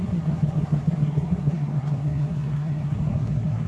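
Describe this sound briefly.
A car cabin drones at highway speed, a steady low engine and tyre hum over road noise.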